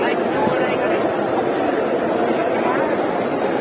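Jalebi deep-frying in a large wok of hot oil: a steady, dense sizzle.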